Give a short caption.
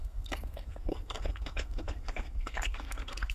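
Close-miked mouth sounds of a person chewing spoonfuls of soft dessert: an irregular run of small smacking and crunching clicks over a steady low hum.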